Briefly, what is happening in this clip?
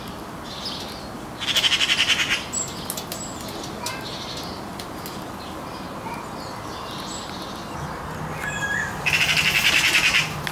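Eurasian magpie chattering.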